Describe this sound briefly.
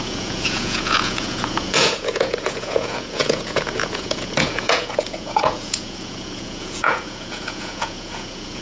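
Clear hard-plastic accessory case being unlatched and opened by hand.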